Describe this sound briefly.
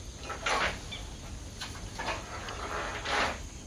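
Outdoor wetland ambience.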